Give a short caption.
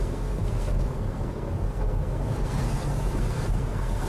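Steady road and wind noise inside a moving car's cabin, mostly a low rumble.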